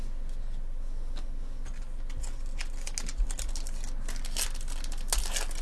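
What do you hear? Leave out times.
Trading cards being handled.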